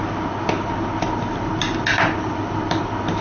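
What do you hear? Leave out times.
Scattered small clicks and taps of a hand working a wire into the plastic terminal strip of a home distribution board.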